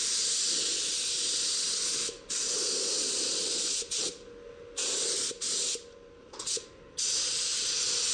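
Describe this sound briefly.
Paint spray gun's compressed air hissing steadily as paint is sprayed onto car panels.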